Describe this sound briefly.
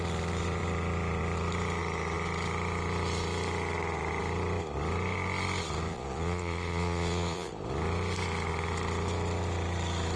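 Small gas string trimmer engine idling unevenly, its speed sagging and picking back up several times.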